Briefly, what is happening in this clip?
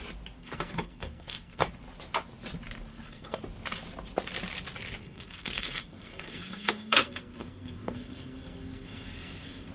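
A cardboard box being opened and a plastic-wrapped thickness planer unpacked: cardboard and plastic wrap rustling and crinkling.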